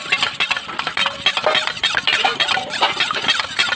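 Metal spoon stirring a wet, runny mixture fast in a stainless steel bowl, clinking and scraping against the sides in rapid, irregular strokes.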